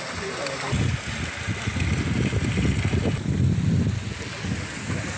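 Outdoor voices talking, with gusty wind buffeting the microphone as a rumbling noise from about a second in.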